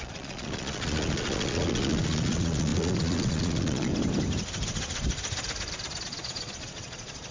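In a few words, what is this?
wind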